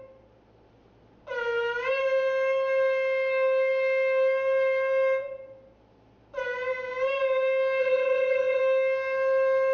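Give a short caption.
A shofar (ram's horn) is sounded in a series of long blasts, part of a set of seven.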